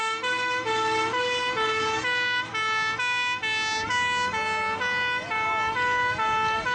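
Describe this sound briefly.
Fire engine two-tone sirens sounding hi-lo, the high and low notes alternating in a fast, steady rhythm.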